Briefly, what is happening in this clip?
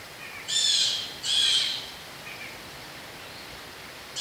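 A bird calling repeatedly.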